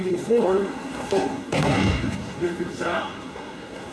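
A thrown aikido partner's body hitting the padded dojo mat in a breakfall, one sharp impact about two seconds in, the loudest sound here, with a man talking before and after it.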